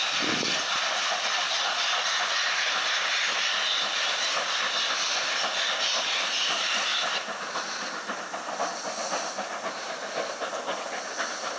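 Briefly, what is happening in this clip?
Steam-hauled retro train moving away along the line.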